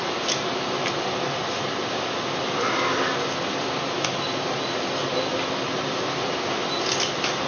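Steady mechanical hum of fan or ventilation noise, with a few faint, scattered clicks.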